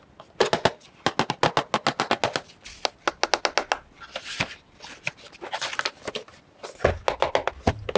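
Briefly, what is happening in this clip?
Hands unboxing a plastic toy container truck: cardboard packaging handled, torn and crinkled, with many sharp clicks and knocks of hard plastic parts in quick, irregular runs.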